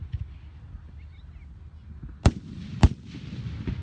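Aerial firework shells bursting overhead: two loud, sharp bangs about half a second apart a little past the middle, with fainter pops before and after.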